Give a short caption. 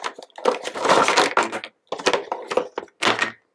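A cardboard toy box being opened by hand: flaps pulled and torn open with irregular rustling, scraping and clicks.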